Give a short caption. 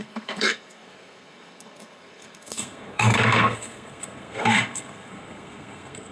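Large tailor's scissors snipping through fabric in a string of short, sharp cuts, trimming excess cloth from a stitched seam.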